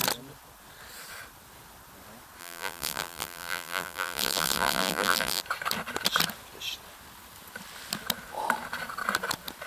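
Paragliding harness gear being handled: scattered metallic clicks and clacks of buckles and clips, in a quick cluster about halfway through. A short rising-and-falling tone sounds near the end.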